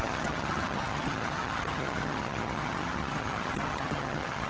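Steady wash of wet highway traffic and rain, broken by irregular sharp taps of raindrops striking close to the recorder, the loudest of them a little before the end.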